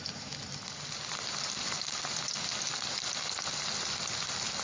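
Barramundi and corn fritters sizzling in hot oil in a stainless steel frying pan, a steady hiss with many small crackles and pops that grows a little louder about one and a half seconds in.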